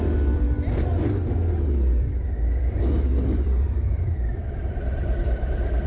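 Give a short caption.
Motorcycle engine running at road speed, a loud, steady, deep drone.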